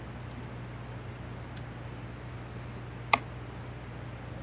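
A computer mouse button clicking once, sharply, a little over three seconds in, with a fainter click before it, over a faint steady low hum.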